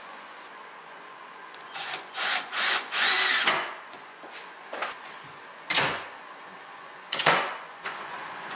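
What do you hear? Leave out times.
Cabinet hardware being fitted to a wooden door.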